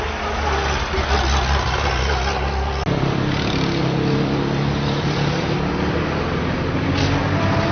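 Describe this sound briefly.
Engines of vintage cars driving past one after another at low speed, their pitch rising and falling as they pull away, with voices of onlookers.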